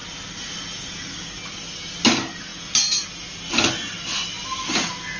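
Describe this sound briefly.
An onion paratha sizzles in ghee on a hot chapati tawa.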